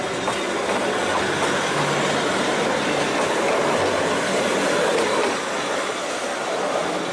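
Eizan Electric Railway Series 900 'Kirara' electric train running past close by. Its wheels and running gear on the rails make a steady noise that is loudest about four and a half seconds in.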